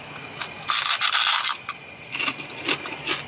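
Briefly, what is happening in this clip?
A bite into a puffed, poppadom-like fried snack ball.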